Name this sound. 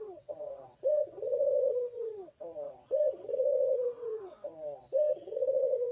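dove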